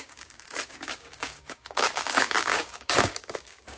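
Plastic poly mailer bag crinkling and rustling as it is handled and opened, in irregular crackles that are loudest about two seconds in and again just after three seconds.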